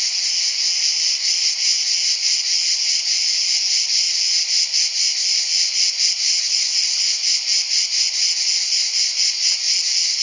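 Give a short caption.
Insects chirring in a fast, even, high-pitched pulse.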